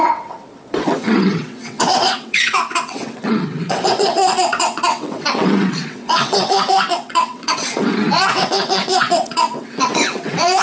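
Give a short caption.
A baby laughing hard in repeated bursts of giggles and belly laughs, with a faint steady hum underneath.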